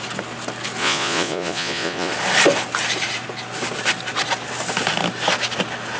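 Rubber hose being pushed and routed by hand among engine-bay plastics: irregular rubbing and scraping, with one sharp knock about two and a half seconds in.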